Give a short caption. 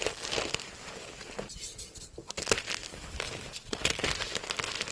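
Dyed gym chalk being crushed and crumbled, a dense crackling crunch that comes in bouts with short lulls between.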